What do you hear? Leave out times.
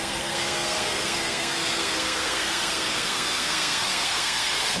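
Alcohol-fuelled super modified pulling tractor engines idling.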